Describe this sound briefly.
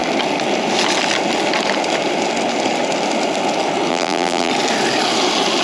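Gas camping stove burner running steadily under a frying pan, with chicken pieces sizzling in hot oil and scattered sharp clicks and crackles.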